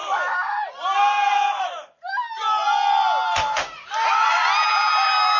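A group of people shouting together in long drawn-out calls, then two sharp pops of hand-held confetti cannons about three and a half seconds in, followed by a crowd screaming and cheering.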